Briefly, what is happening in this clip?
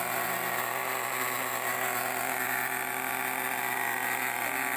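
Small nitro glow-fuel engine of a radio-controlled monster truck idling steadily.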